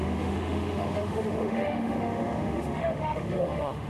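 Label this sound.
car engine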